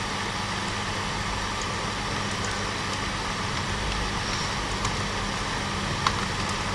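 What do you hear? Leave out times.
Steady background noise with a low hum, and a few faint clicks.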